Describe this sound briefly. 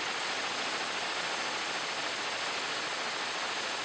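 Belt-fed light machine gun firing long, unbroken bursts of automatic fire, the shots running together into a continuous racket. This is sustained fire that heats the barrel red-hot, with the sound changing abruptly a few times between cuts.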